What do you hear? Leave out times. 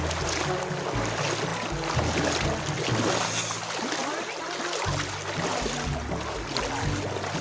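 Shallow river water splashing and churning around the legs of several people wading through it.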